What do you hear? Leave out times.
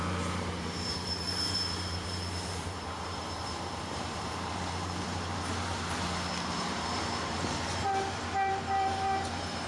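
MBTA commuter train passing close underneath.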